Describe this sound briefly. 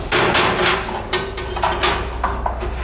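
Knocks, clatter and scrapes of a black steel server cabinet's panels being handled and fitted.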